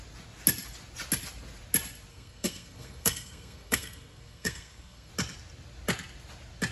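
A hammer driving a ground stake: about ten steady, evenly spaced blows, roughly one and a half a second, stopping near the end.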